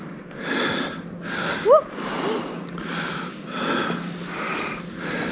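Fast, rhythmic breathing of a skier close to the microphone, a breath about every three-quarters of a second. About two seconds in there is one short, rising vocal sound.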